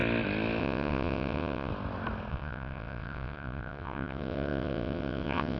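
Model airplane's O.S. FS-40 four-stroke glow (nitro) engine running at low throttle as the plane taxis on grass. Its pitch dips and rises several times as the throttle is worked, and it grows fainter as the plane moves off, with a few sharp ticks near the end.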